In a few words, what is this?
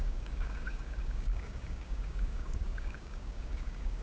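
kayak paddle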